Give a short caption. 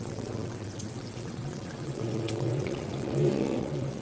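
Pan of beef curry with potatoes and carrots simmering on a gas burner: a steady, watery bubbling hiss over a steady low hum.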